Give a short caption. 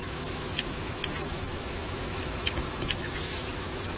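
Conway Stewart 36 fountain pen nib writing on paper, faint.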